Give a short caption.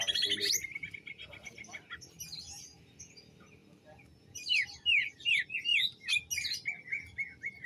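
Caged male greater green leafbird (cucak ijo) singing in phrases of fast, sharp, repeated notes, with short pauses between phrases.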